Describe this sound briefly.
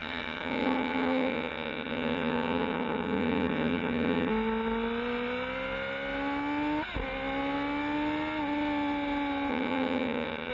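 Racing motorcycle engine, heard from onboard at speed with wind rush, its pitch rising and falling with throttle and gear changes and dipping sharply for an instant a few times.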